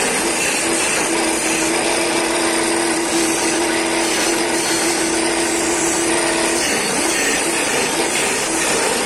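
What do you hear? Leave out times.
Wood lathe running with a steady hum while hand-held turning chisels cut into a spinning wooden spindle, adding a hiss of cutting.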